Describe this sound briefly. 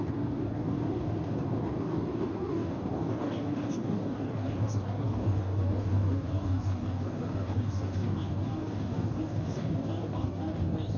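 A pack of dirt-track modified race cars running together at low speed, a steady, loud rumble of many engines as the field rolls around under caution and lines up for a restart.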